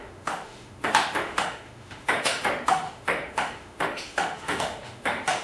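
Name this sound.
table tennis ball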